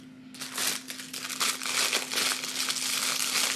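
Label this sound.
plastic bag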